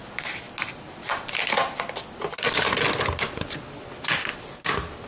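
Kitchen things being handled at a mixing bowl as butter and sugar are readied for creaming: scattered light clicks and knocks, with a short rustling patch about two seconds in.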